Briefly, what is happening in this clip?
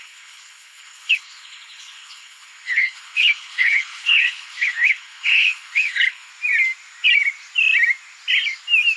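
Creamy-bellied thrush singing.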